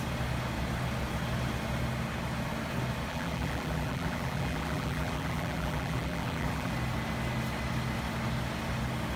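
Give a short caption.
Fire engine's engine running steadily.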